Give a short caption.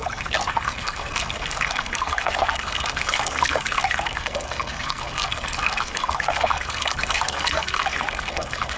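A thin stream of water pouring down and splashing into shallow water, a steady dense spatter.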